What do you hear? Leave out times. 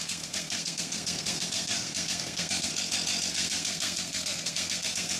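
Two-stroke chainsaw idling.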